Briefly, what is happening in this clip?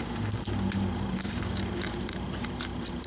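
Scattered small clicks and crinkles of fingers working at a laptop's display cable connector and the adhesive tape holding it to the motherboard.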